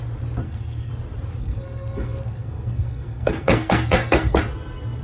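Spatula scraping and knocking against a nonstick pot while stirring chopped onions and chicken liver: a quick run of about six strokes a little past halfway, then two more near the end, over a steady low hum.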